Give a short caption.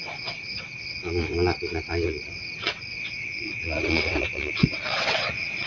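Crickets and other night insects calling together: a steady high trill with a fast pulsing chirp above it. Scattered rustles and crunches of footsteps on dry leaf litter.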